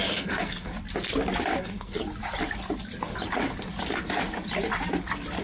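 Shiba Inu splashing in water, a run of irregular splashes and slaps, several sharper ones in the first two seconds and a few more about four seconds in.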